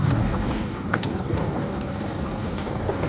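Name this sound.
boat motor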